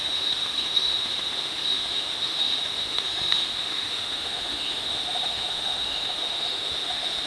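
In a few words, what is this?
birds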